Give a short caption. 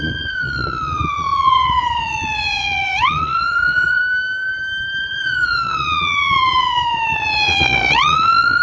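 Fire truck siren on a wail.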